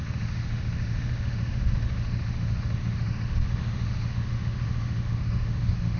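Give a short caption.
Farm engine running steadily with a low hum, and a few brief knocks over it.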